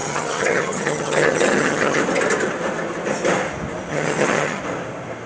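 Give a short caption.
Electric stand-up reach truck driving off along a racking aisle.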